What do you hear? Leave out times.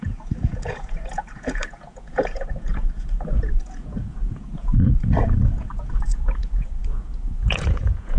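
Water sloshing and gurgling around a diver's camera.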